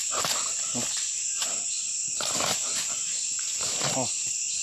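Steady high-pitched buzz of an insect chorus, with scattered crackles and snaps of twigs and dry leaves being trodden through; the sharpest snap comes about half a second in.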